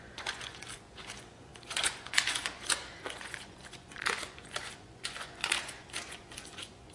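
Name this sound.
parchment paper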